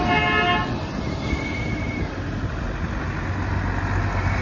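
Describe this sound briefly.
Diesel tractor engines running as a convoy of tractors drives past.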